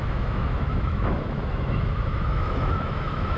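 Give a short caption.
Motorcycle riding at road speed: steady engine and wind rumble, with a thin whine that drifts slowly up and down in pitch as the speed changes.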